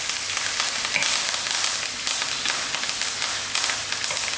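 Onion, curry leaves, whole spices and ginger-garlic sizzling in hot oil in a pan while being stirred. A steady hiss runs throughout, dotted with many small crackles.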